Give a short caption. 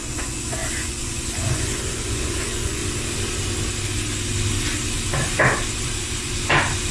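Diced carrot, onion, garlic and jalapeño frying in hot olive oil in a stainless steel pot: a steady sizzle that starts as the vegetables go in. A few sharp knocks sound over it.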